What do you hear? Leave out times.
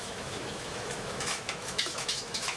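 A metal spatula repeatedly clanks and scrapes against a steel wok as noodles are stir-fried, with constant frying sizzle and a steady hum underneath.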